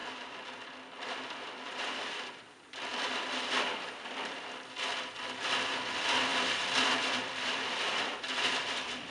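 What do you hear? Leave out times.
Violent rainstorm: strong wind gusts driving heavy rain, a rough rushing noise that surges and eases in waves.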